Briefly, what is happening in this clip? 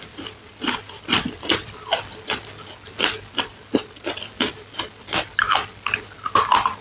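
Close-miked chewing and biting.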